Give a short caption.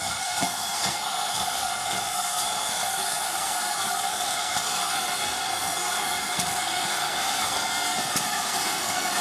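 GWR 4300 2-6-0 Mogul steam locomotive No. 5322 passing slowly.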